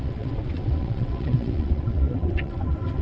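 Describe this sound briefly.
Low, steady outdoor background rumble.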